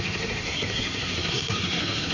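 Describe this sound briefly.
An engine running steadily, a constant low hum, with a few light clicks.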